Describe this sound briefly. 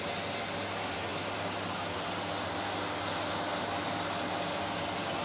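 Aquarium pump running with a steady hum under the constant rush of circulating water.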